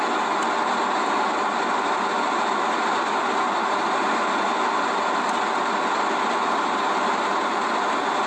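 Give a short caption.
Heavy equipment engine running steadily, a constant even drone.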